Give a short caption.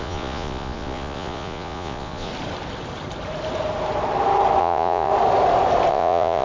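Steady rushing outdoor ambience of wind and river water.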